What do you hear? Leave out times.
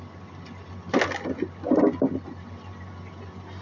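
A wooden spatula knocking and clattering against the counter and cutting board.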